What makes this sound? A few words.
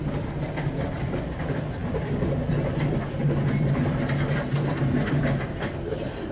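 boat engine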